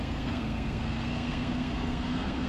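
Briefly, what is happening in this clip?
Off-road vehicle's engine running steadily while driving, its pitch stepping up and down now and then, over a wash of road noise.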